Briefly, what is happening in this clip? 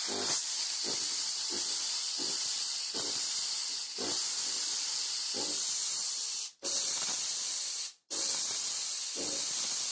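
Antari F-80Z fog machine blasting fog.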